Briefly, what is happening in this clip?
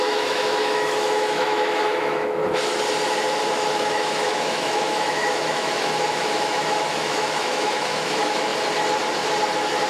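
Beeswax foundation machine running steadily: a constant machine hum with several steady tones over a rushing noise.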